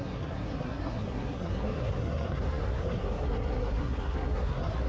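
Steady rushing noise with a low rumble, joined about two seconds in by a thin steady hum.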